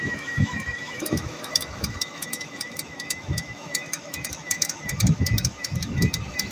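A moving cycle rickshaw with fast, irregular clicking and rattling. Gusts of wind rumble on the microphone, over a faint steady high whine.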